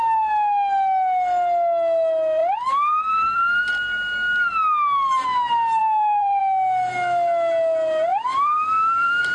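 Fire-service siren wailing: the pitch falls slowly for about three seconds, sweeps quickly back up, holds briefly at the top and falls again, repeating twice.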